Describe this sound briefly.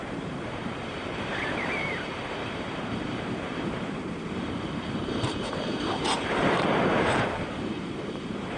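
Wind rushing over the camera microphone in flight under a tandem paraglider, steady.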